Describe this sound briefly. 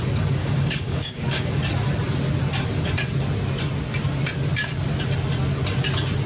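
Noodles frying in a wok over a charcoal fire: irregular clinks and scrapes of a metal utensil against the wok over a steady low hum.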